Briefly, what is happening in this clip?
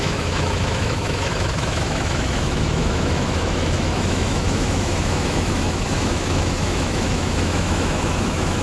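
Tractor engine running steadily as the tractor drives along, heard from the driver's seat, with a strong low hum.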